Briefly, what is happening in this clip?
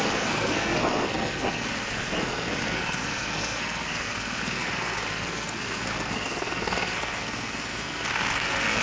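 Mil Mi-24 helicopter's twin turboshaft engines and main rotor running on the ground ahead of takeoff: a loud, steady rushing noise with a faint high whine through it. Gusts of rotor wash buffet the microphone now and then.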